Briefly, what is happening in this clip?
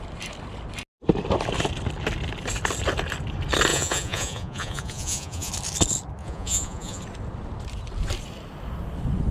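Wind buffeting the microphone throughout as a constant low rumble.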